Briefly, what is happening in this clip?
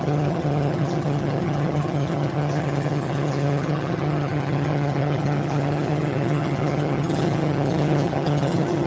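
Steady hum of marine diesel engines from a tugboat working at the stern of a tanker, a low drone with a faint held tone above it that does not change.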